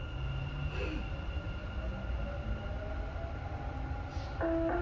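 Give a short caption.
Dubai Metro train pulling away from a station, heard from inside the carriage.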